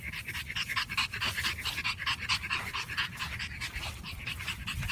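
French bulldog puppies panting hard and fast, several short breaths a second in a steady rhythm.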